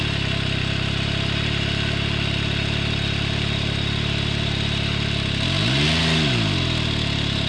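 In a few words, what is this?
motorcycle engine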